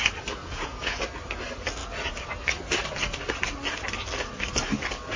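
Close-miked eating sounds of two people eating fish curry and rice by hand: chewing and lip-smacking, heard as many quick, irregular wet clicks.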